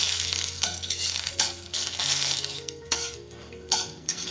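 Black mustard seeds and a dried red chilli sizzling in a little hot mustard oil in an aluminium kadai. A metal spatula stirs them, scraping the pan in repeated strokes.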